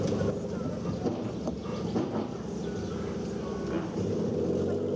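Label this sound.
car engine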